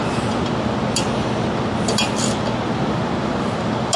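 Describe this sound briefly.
Scattered metallic clinks and taps of screws, studs and hand tools against sheet metal as a welder's radiator is fastened in place.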